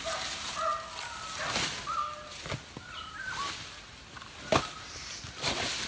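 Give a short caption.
Dry palm leaves crackling and rustling in several sharp bursts as they are pulled and handled.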